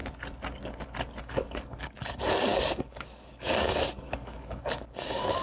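Ramen noodles being slurped in three loud sucking slurps, about two and a half, three and a half and five and a half seconds in, with soft wet chewing clicks between. The noodles are soggy from sitting in the soup. A simple stepping tune starts near the end.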